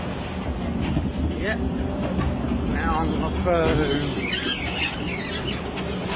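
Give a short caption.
Log flume lift conveyor running as it carries the boat up the incline.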